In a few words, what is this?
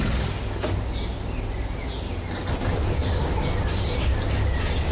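nestling bird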